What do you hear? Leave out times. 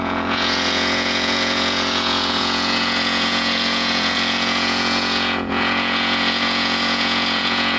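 Small petrol engine of a backpack power sprayer running steadily at a constant speed while spraying.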